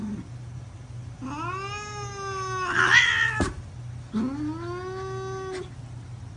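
Domestic cat giving two long meows, each rising in pitch then held for over a second, about three seconds apart. The first ends in a short rough burst, followed by a sharp click.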